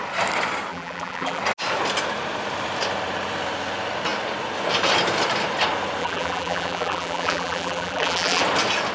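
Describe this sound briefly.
Cat excavator's diesel engine running steadily while it demolishes a building.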